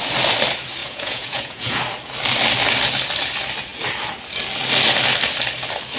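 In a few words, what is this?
gym chalk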